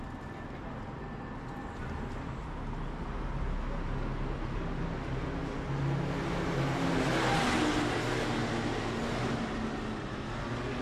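Street traffic, with a motor vehicle passing close by: its engine and tyre noise swell to a peak about seven and a half seconds in, then fade.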